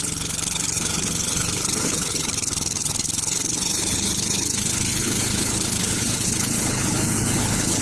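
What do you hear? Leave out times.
Ferrari 95RS compact tractor's 40 hp Lombardini diesel engine running steadily under load while it drives a brush-cutter attachment through weeds, a steady engine note under a constant rushing hiss from the cutter.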